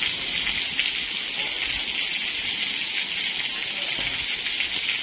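Rain falling steadily on tree leaves and a pool of water, an even sound without breaks.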